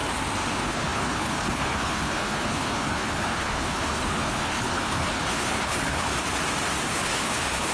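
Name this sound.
fountain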